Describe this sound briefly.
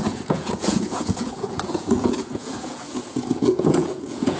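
A cardboard shipping box being cut open and unpacked by hand.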